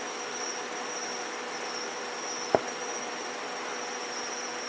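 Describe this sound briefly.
Distant aerial firework shells bursting.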